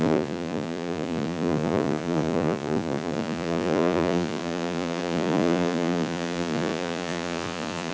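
Wind buffeting the microphone over the steady wash of ocean surf, a loud, uneven rush with no distinct events.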